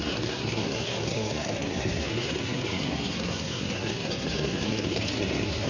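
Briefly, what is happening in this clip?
Small DC toy motor spinning a plastic propeller on a battery-powered fan car, a steady buzzing whir.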